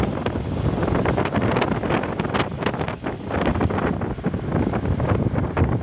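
Wind buffeting the microphone from a moving vehicle: a loud, steady rush broken by many short gusts.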